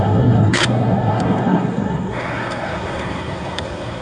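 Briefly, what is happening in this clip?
Steady rumbling hiss of a distant airliner on final approach, mixed with wind on the microphone.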